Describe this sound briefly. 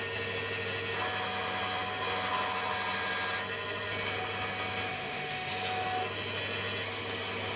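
Bandsaw running steadily and cutting a small block of wood, a constant motor hum under the hiss of the blade in the wood.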